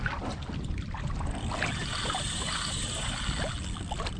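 Water lapping and splashing against a kayak's plastic hull, with wind rumbling on the microphone and small scattered knocks.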